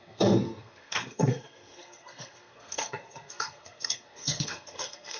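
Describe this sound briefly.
Trading-card box and pack being handled and opened: scattered light clicks, taps and crinkles of cardboard and wrapper.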